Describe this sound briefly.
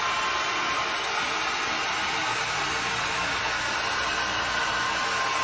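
Oreck orbital floor machine running steadily, its pad scrubbing wet tile and grout: a continuous motor hum and scrubbing noise with a faint steady whine.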